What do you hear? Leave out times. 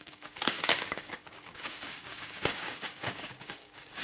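Plastic bubble wrap crinkling and crackling as it is pulled off a knife by hand, in irregular crackles with a few louder ones spread through.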